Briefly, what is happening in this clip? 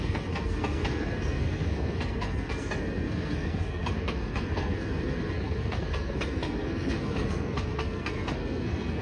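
Grain hopper wagons of a freight train rolling past close by: a steady rumble with the clickety-clack of wheels striking rail joints.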